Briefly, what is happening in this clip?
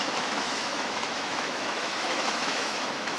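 BNSF double-stack container train's well cars rolling past: a steady, unbroken clatter and rumble of steel wheels on the rails.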